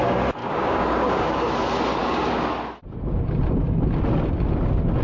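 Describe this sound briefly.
A car driving along a road, heard from inside.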